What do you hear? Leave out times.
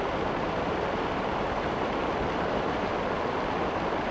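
Small waterfall splashing into a stream.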